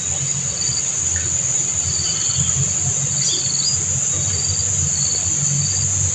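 Steady high-pitched chorus of tropical insects, with short chirps repeating roughly once a second over a faint low rumble.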